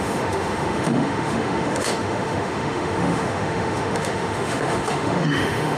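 Steady hiss with a few sharp clicks and knocks as an aluminium carrying case is handled on a felt table and its catch is clicked open. The loudest knock comes about a second in, and a small cluster of clicks near the end.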